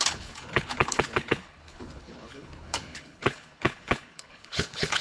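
Irregular sharp clicks and snaps, typical of airsoft shots and BB hits, come in short clusters with brief gaps.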